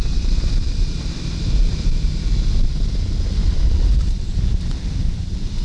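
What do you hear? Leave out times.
Ultralight trike in flight, heard from a wing-mounted camera: the engine drones under heavy wind rumble on the microphone.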